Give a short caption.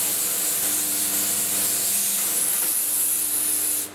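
4-axis Bridgeport CNC milling machine cutting wood with an end mill: a steady hiss of cutting over the hum of the spindle and machine motors.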